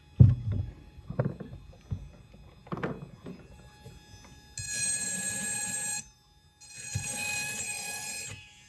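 A handheld high-speed rotary grinder runs with a steady high-pitched whine in two runs of about a second and a half each, in the second half, grinding a window on a jadeite rough. Before that come a few short knocks and thumps as the stone is handled.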